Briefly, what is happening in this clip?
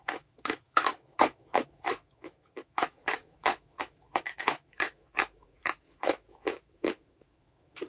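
Dry chalky clay being bitten and chewed.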